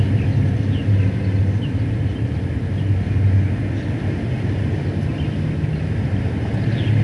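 Steady low rumble of distant city road traffic, with birds giving short falling chirps now and then over it.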